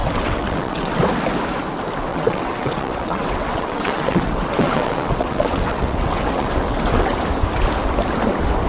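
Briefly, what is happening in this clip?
Rushing whitewater of a class II river rapid, a steady hiss around the kayak, with occasional gusts of wind buffeting the microphone.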